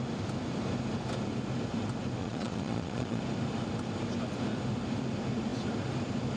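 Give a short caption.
Steady flight-deck noise of a Boeing 737 Classic on final approach: an even rush of air and air conditioning over a low, constant hum.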